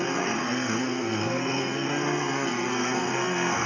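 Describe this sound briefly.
Land Rover 90 off-road competition vehicle's engine revving hard and repeatedly, its pitch rising and falling, under heavy load as it claws through deep mud.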